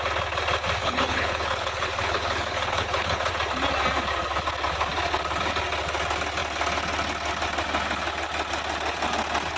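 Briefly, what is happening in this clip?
Sonalika 50 RX Supreme tractor's diesel engine running steadily, with its bonnet off, on a test run after a head gasket replacement.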